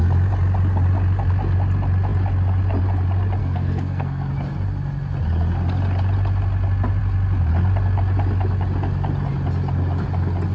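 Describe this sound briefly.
Heavy diesel engine of earthmoving machinery running steadily, its low drone shifting in pitch now and then as the load changes.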